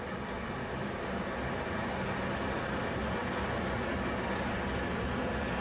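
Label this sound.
freight train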